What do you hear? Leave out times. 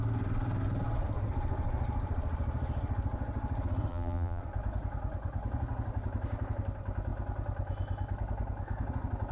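Royal Enfield Himalayan 411's single-cylinder engine running while the bike is ridden, a steady rapid thumping under way.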